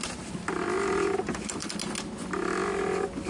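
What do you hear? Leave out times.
Ratchet of a click-type torque wrench clicking in quick runs as it is swung back and forth, tightening the oil filter housing cap, with short scraping sounds between the runs. The wrench has not yet reached its 24 N·m setting.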